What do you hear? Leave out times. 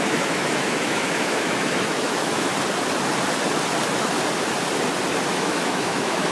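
River rapids rushing over and around rocks.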